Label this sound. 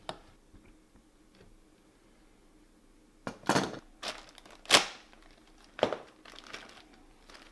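plastic bag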